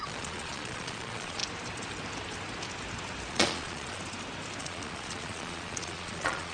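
Light rain falling: a steady, even hiss, with a single sharp click a little before halfway and a louder brief rustle near the end.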